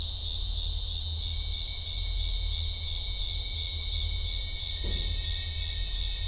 Liberty Rd, Houston, TX, USA - Bugs trains Liberty Road Summer 2021
Texas, United States, September 2021